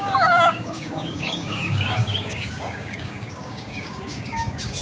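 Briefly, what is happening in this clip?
Aseel hen clucking now and then, with short scratchy clicks and rustles of dry compost, twigs and straw.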